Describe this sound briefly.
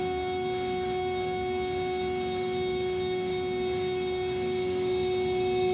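Car horn blaring in one steady, unbroken tone, held on because it has been wired straight to the battery.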